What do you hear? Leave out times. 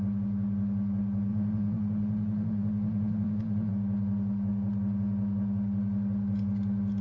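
Cincinnati milling machine running steadily with a constant hum, taking a slow auto-fed boring cut with a boring head and boring bar in a cast-iron lathe apron.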